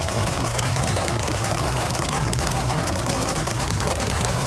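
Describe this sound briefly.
Lanz Bulldog single-cylinder hot-bulb two-stroke tractor engines running loud and steady while hitched together pulling a loaded trailer.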